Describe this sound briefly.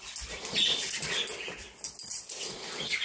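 A dog sniffing and snuffling in quick, irregular bursts as it searches for a hidden object by scent.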